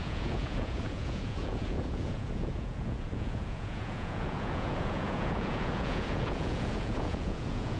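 Strong wind buffeting the microphone, with the steady rush of rough sea surf behind it.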